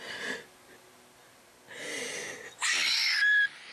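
A person screaming and squealing in excitement, in short outbursts, the loudest and shrillest about two and a half seconds in.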